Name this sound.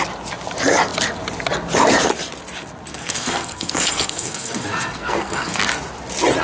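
dog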